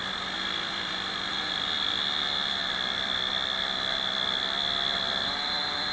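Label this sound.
engine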